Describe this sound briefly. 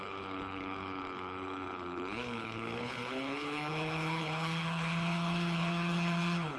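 Nitro glow engine of a Seagull Boomerang V2 RC trainer plane idling.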